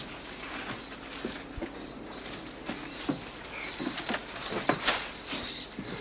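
Scattered crackles, creaks and rustles of dry palm thatch and broken wooden debris being stepped through and pushed aside, with a louder crack about four and a half seconds in.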